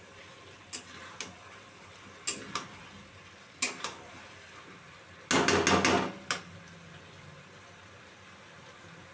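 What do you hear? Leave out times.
Flat metal spatula scraping and clanking against a metal kadai as chicken and onions are stirred, over a steady sizzle of frying.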